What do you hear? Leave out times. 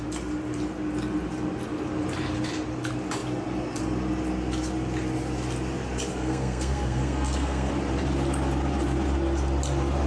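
Eating by hand from a stainless steel plate.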